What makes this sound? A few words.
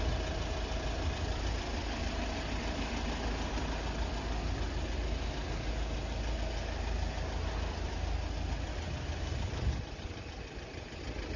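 truck engine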